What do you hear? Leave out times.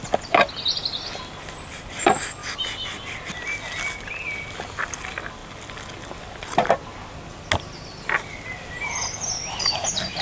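Large kitchen knife chopping lamb offal on a wooden cutting board.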